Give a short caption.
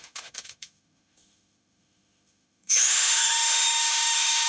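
Cordless compact router cutting into a hardwood cutting board, running in three stretches of a steady high whine, each of the first two starting with a quick rising spin-up. Short quiet gaps between the runs hold a few light knocks.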